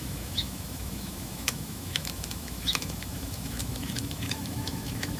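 Tortoiseshell cat chewing a rat, faint irregular crunches and clicks as the rat's bones are crushed.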